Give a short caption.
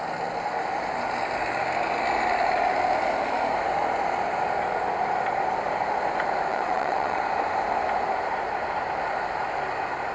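Steady road noise from riding a bicycle, heard through an action camera's microphone.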